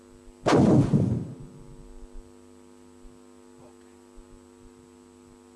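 Steady electrical mains hum from the sound system, with one loud, brief burst about half a second in.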